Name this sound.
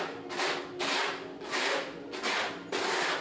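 trowel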